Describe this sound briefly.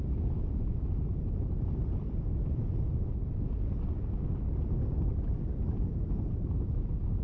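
Wind buffeting the microphone: a steady low rush without a break.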